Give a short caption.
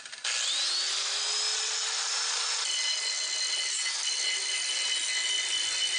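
Handheld electric angle grinder grinding the corners off a steel drawbar piece.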